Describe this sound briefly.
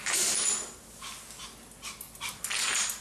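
Wooden Jenga blocks knocking and clattering on the floor as small dogs nudge at the tower and pull blocks loose, in several separate clatters, one of them longer and ringing.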